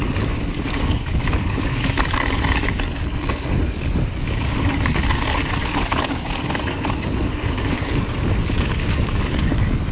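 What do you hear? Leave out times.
Wind rushing over the microphone while a mountain bike descends a dirt and gravel trail, with the rumble of its tyres rolling over the rough ground.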